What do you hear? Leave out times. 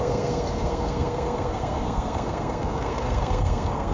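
Steady rumble of distant road traffic, with a faint hum that comes and goes.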